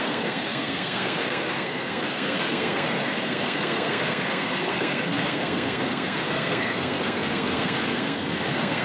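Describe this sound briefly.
Intermodal freight train's loaded double-stack container and trailer cars rolling past at steady speed, with continuous wheel-on-rail noise and clicking over rail joints. Thin high wheel squeal comes and goes.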